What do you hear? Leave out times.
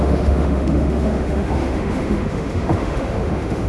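Water lapping around a gondola moving along a canal.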